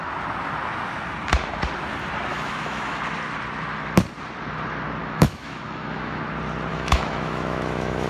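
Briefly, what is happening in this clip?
Aerial firework shells bursting in the sky.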